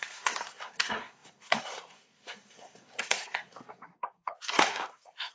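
Marker pen scraping across flip-chart paper in short, irregular strokes as an equation is written out, with a brief pause about four seconds in.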